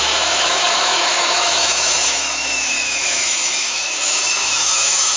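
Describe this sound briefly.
Makita miter saw running and cutting through an old barn-wood board.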